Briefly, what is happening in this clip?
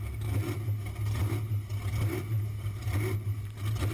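Supercharged V8 of a Gemini burnout car, heard right at the engine.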